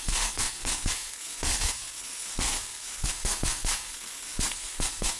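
Irregular sharp clicks and taps, some coming in quick clusters of two or three, with short quiet gaps between them; they stop about four fifths of the way through.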